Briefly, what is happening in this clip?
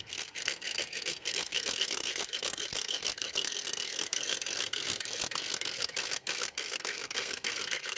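Hand-spun ratchet rattle noisemaker clattering continuously in rapid clicks, spun to cheer passing bicycle racers.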